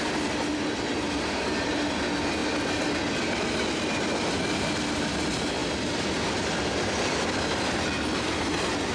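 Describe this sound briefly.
Union Pacific manifest freight train's cars rolling steadily past, wheels clicking over the rail joints.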